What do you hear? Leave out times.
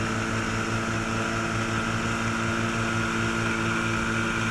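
Antique outboard motors running at steady high speed, with water rushing past the hulls.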